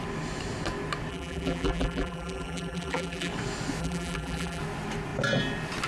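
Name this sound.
food processor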